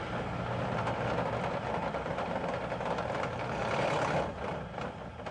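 Ambulance driving by: engine and road noise swell to a peak about four seconds in, then drop away and fade out.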